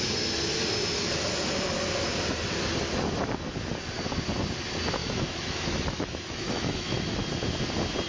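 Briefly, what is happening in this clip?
Jet engines of a large Boeing airliner rolling along the runway, a steady loud roar with a thin high whine, mixed with the rumble of the ground vehicle it is heard from.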